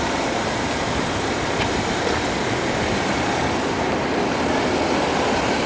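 Steady, even noise of a Toyota minivan's engine running at idle close by, with no revving or sharp knocks.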